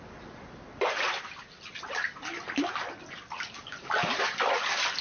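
Water splashing hard in an ice-fishing spear hole as a speared pike thrashes on the spear. The splashing starts suddenly about half a second in and goes on in irregular surges.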